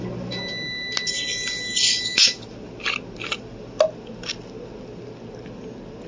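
Screw cap of a plastic soda bottle being twisted open: carbonation hisses out with a thin steady whistle for about two seconds, then a sharp click as the cap comes free. A few soft clicks follow as the bottle is handled and raised to drink.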